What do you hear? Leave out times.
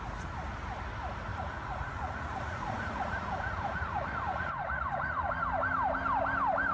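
Emergency vehicle siren in a fast yelp.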